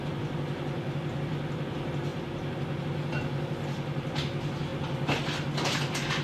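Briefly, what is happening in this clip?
Steady low electrical or motor hum.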